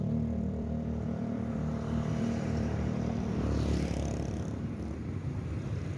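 Road traffic of motor scooters and cars, engines running steadily. About three and a half seconds in, one vehicle passes close, its engine and tyre noise swelling and then fading.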